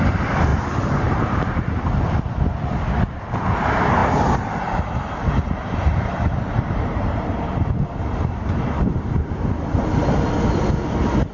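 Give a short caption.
Road traffic: cars passing one after another, each swelling and fading.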